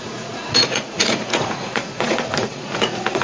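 Keyed drill chuck being handled and tightened with a chuck key: a string of irregular metallic clicks and clinks starting about half a second in.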